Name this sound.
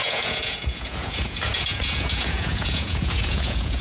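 sheep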